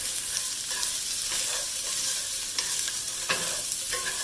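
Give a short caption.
Fried tofu cubes sizzling in oil in a wok as they are stirred with a wooden spatula and a spoon, with a few scrapes and knocks of the utensils against the pan now and then.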